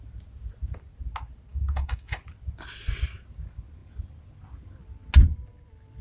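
Small handling clicks and a brief rustle, then, about five seconds in, one loud sharp click with a low thump as the home-built power amplifier is switched on at its rocker power switch. A faint steady tone follows.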